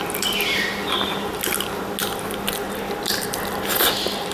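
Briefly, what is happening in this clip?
Close-up eating sounds: chewing with many small wet clicks, and fingers squishing and mixing rice and vegetable curry on a clay plate.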